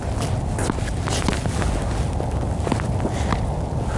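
A few sharp knocks of a solid Spec Tennis paddle striking a tennis ball and the ball bouncing on a hard court, the loudest about one and a half seconds in, with light shuffling footsteps between them.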